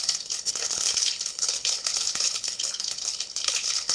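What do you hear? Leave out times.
Mustard, cumin and fenugreek seeds crackling and popping in hot oil.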